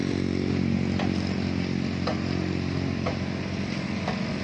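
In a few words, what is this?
vehicle engine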